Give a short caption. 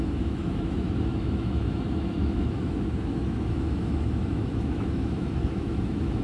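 Steady cabin rumble of a Boeing 737-800 on approach, its CFM56-7B turbofans and the rushing air heard from inside the cabin.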